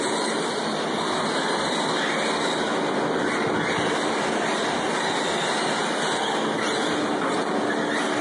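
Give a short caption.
Radio-controlled 4x4 short course trucks racing on a dirt track: a steady whirring of motors and tyres.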